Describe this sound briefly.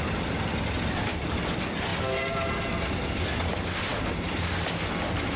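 Container freight train rolling past close by: a steady rumble with the wagons' wheels clattering over rail joints.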